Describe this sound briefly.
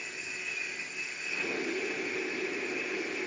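A polishing machine working an aluminum kettle body: a steady machine noise with hiss and thin high tones, played back through a display's speakers in a room.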